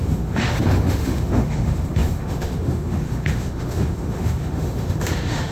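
Bread dough being kneaded by hand on a countertop: faint pushing and rubbing, with a few light knocks.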